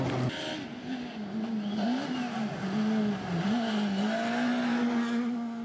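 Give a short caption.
Rally cars at full speed on gravel stages, one after another: engines revving up and dropping back with each gear change, over the noise of tyres sliding and spraying gravel. The sound changes abruptly several times as one car gives way to the next.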